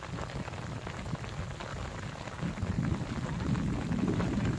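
Heavy rain pouring down, a dense patter of drops hitting close by. A low rumble swells beneath it in the second half.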